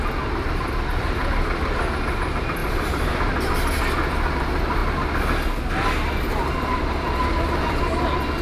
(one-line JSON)
{"title": "Taichung Station, Taichung City - In the station platform", "date": "2013-10-08 11:34:00", "description": "In the station platform, Railway Construction, Station broadcast messages, Train stops, Zoom H4n+ Soundman OKM II", "latitude": "24.14", "longitude": "120.69", "altitude": "81", "timezone": "Asia/Taipei"}